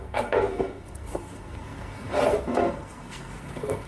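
Heavy steel wide-flange beam being handled into a chop saw's vise: a series of metal clanks and knocks with short ringing. The loudest knocks come at the start and about two to two and a half seconds in.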